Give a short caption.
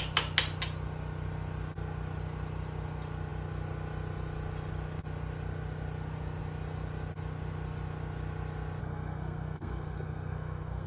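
Steady low mechanical hum, like a fan or motor running.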